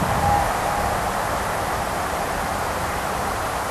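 Steady low rumble of distant motorway traffic, with two faint brief tones near the start.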